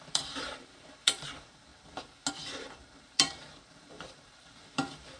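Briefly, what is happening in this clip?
Kidney beans and peas simmering on low heat in a soy-sauce braising liquid in a nonstick pan, the liquid bubbling with a soft hiss as it reduces to a glaze.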